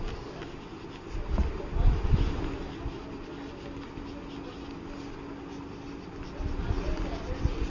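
Pencil writing on a paper workbook page: soft scratching strokes of the graphite as words are written, with dull low bumps of the hand and page about one and a half seconds in and again near the end.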